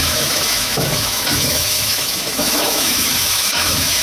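Mor kali batter of rice flour and sour buttermilk sizzling in oil in a pan while it is stirred, with a few sharp clicks of the spoon against the pan.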